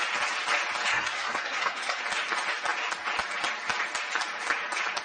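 Audience applauding, a dense steady clatter of many hands clapping.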